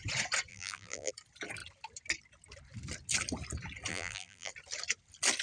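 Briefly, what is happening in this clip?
Water sloshing and trickling against the side of a small wooden outrigger boat, with dripping from a wet nylon longline being hauled in by hand. Irregular sharp knocks come through it.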